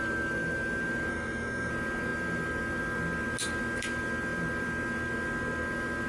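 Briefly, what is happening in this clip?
A faint, steady electrical hum of several held tones, broken by a few short, sharp clicks of a metal electric lighter being handled.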